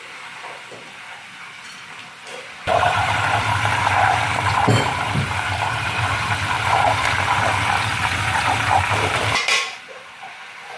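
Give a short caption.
A metal spoon and ladle clinking and scraping against a steel cooking pot.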